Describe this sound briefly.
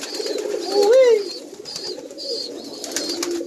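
Several domestic pigeons cooing continuously in their loft.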